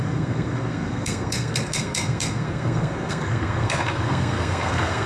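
Metal cooking tongs clicking at a pan: a quick run of about seven sharp clicks a little over a second in, then a few single clicks later, over a low steady background hum.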